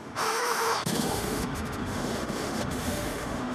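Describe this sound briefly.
Electric drill spinning a foam-backed sanding disc against a turned wooden rolling pin.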